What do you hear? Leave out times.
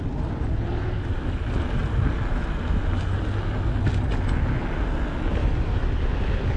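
Mountain bike ridden along a trail: a steady rush of wind on the microphone and tyre rumble, with scattered clicks and rattles from the bike over rough ground.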